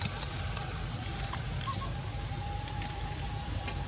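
Steady outdoor background noise: a low rumble with a hiss over it, a few faint clicks, and a faint thin hum coming in about halfway through.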